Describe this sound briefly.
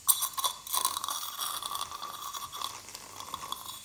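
Dental implant surgical motor driving a contra-angle handpiece in the jawbone.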